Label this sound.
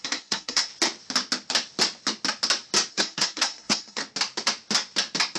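hockey puck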